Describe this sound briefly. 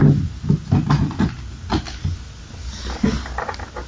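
Handling noises on a wooden desk: a few short knocks and clicks.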